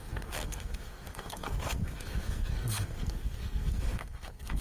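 Knife scraping and tapping canned porridge out of a tin can into a metal mess tin: a handful of scrapes and clicks, the sharpest about four seconds in, over a low steady rumble.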